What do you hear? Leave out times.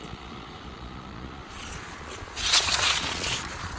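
Distant BNSF freight train approaching on the main line.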